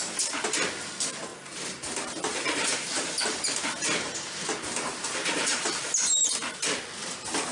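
Katahisado Auto Prester automatic loading and sealing machine running: an irregular, continuous clatter of mechanical clicks and knocks from its transfer heads and conveyor, with high squeaks near the start and again about five and a half seconds in.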